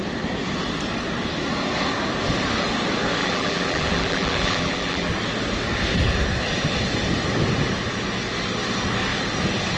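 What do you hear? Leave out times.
Boeing 777-200LR's General Electric GE90 turbofan engines running at taxi power.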